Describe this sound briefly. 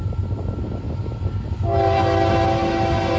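Florida East Coast Railway diesel freight locomotive's multi-chime air horn sounding the grade-crossing signal: long, long, short, long, with the last blast dropping slightly in pitch as the locomotive comes alongside. A steady low rumble of the engines and wheels runs underneath.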